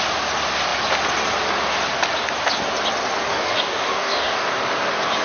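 An insect buzzing faintly over a steady outdoor hiss, with two sharp clicks about two seconds in.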